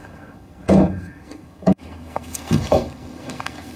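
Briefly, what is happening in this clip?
A few sharp knocks and clunks as the soft-top frame and parts are handled against the truck's cab roof.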